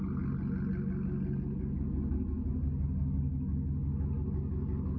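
Chevrolet Silverado pickup's engine idling, loud and steady with a deep throbbing exhaust note.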